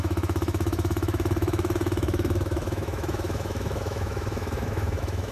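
A small engine running steadily, with a rapid, even firing beat that is a little louder in the first half.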